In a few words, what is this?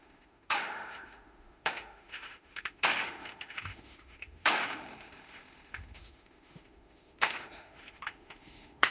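stand fan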